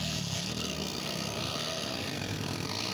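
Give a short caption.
Off-road dirt bike engines revving, the pitch rising and falling again and again as the riders work the throttle on a steep dirt trail climb.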